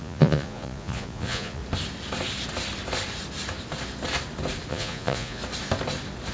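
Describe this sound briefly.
Balls of bread dough being rounded by hand on a countertop: faint, quick scuffing and rubbing of palm and dough against the surface.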